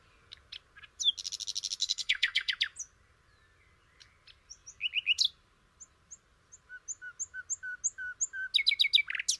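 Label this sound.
songbird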